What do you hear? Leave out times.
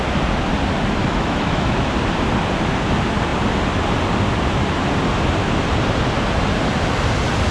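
Mountain stream rushing over boulders and rapids: a steady, dense rush of water.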